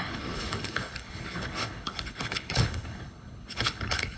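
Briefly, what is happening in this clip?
Small precision screwdriver backing screws out of a laptop motherboard and chassis: a string of light, irregular clicks and taps of the bit and tiny screws on metal and plastic, with a few short, louder scrapes.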